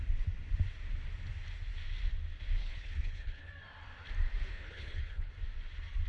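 Wind buffeting a GoPro's microphone on a BMX bike ridden fast over a packed dirt track, a steady low rumble with the hiss of the tyres on the dirt.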